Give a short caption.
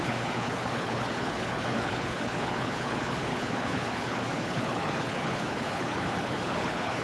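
Steady rushing air from the clean room's ventilation, positive-pressure airflow pushed through HEPA filters across the ceiling, over a low steady hum.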